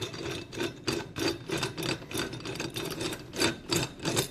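The metal clamp bar of a Flexco MSRT belt-fastener applicator being loosened by hand at both ends, making a rhythmic rubbing and clicking of about three strokes a second.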